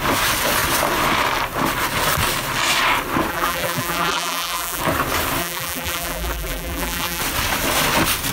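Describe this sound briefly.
A soap-soaked sponge squeezed and kneaded by hand in thick dish-detergent foam: wet squishing of foam and sponge in irregular strokes, with small clicks.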